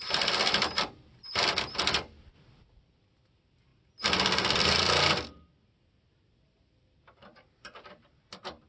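Ryobi cordless impact driver tightening a bolt in short bursts of rapid hammering: one of about a second, two quick blips, then a longer burst about four seconds in. A few faint clicks follow near the end.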